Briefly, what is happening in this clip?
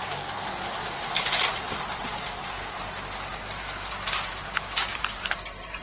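LEGO 12V electric train running on grey plastic 12V track, its wheels clicking rapidly over the rail joints, with a few louder clacks and a faint low electrical hum underneath.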